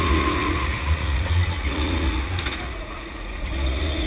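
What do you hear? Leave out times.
Rental go-kart engine heard from onboard, revving up along the straights and easing off into the corners, its pitch rising and falling, with two brief sharp knocks.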